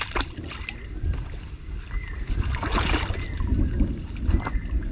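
Wind rumbling on the microphone over a small boat on a river, with water splashing and a few sharp knocks: the loudest right at the start and about three seconds in.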